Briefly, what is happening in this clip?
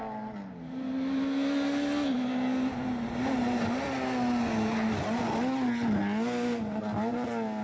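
Peugeot 106 rally cars' four-cylinder engines at full throttle on a tarmac stage, several cars one after another, revs climbing and dropping with gear changes and lifts through the bends.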